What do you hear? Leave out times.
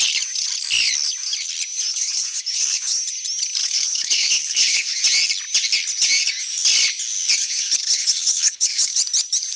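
Recorded swiftlet calls played back as a swiftlet-house lure: an old-style ('jadul') swiftlet call track layered with a call-and-roost ('panggil inap') track, giving a dense, rapid high chirping and twittering.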